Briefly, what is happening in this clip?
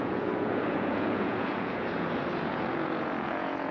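Engines of historic racing cars and a motorcycle passing on a race track. Several overlapping engine notes rise and fall as each vehicle goes by, with no break.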